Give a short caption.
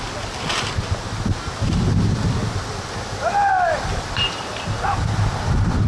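Wind rumbling on the microphone of an outdoor sports field, with a few faint clicks.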